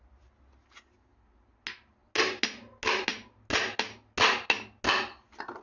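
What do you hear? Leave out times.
Hammer blows on a shaft driven into a blind bearing packed with wet toilet paper, the hydraulic trick for pushing a seized bearing out of a scooter transmission cover. A few light taps come first.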